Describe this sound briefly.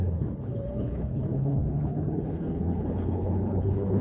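Perodua car's engine and road noise inside the cabin while driving.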